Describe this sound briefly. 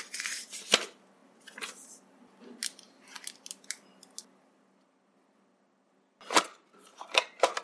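Unboxing sounds.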